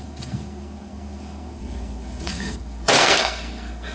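A single loud gunshot about three seconds in, sharp onset with a short fading tail.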